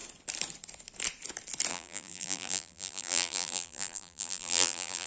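Thin plastic packet crinkling and rustling as hands work it open, in irregular bursts of crackle.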